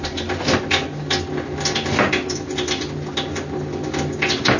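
Water running from a kitchen tap, with a few sharp knocks of dishes or utensils in the sink, the loudest about two seconds in.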